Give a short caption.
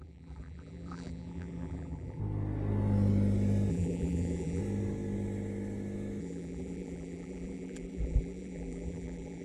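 A motor vehicle's engine running at a steady pitch.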